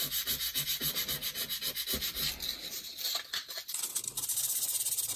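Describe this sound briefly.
800-grit sandpaper rubbed quickly back and forth by hand over dried filler on a pinball playfield, levelling it flush: a steady scratchy hiss that stops briefly a few times.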